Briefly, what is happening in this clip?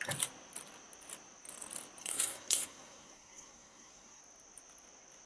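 Paper rustling and plastic drafting tools scraping across a sheet of pattern paper as they are handled, in three short bouts, over a faint steady high-pitched whine.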